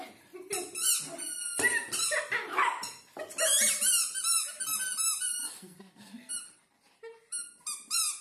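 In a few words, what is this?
dog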